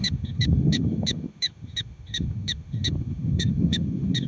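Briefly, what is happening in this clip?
Black-tailed prairie dog barking over and over.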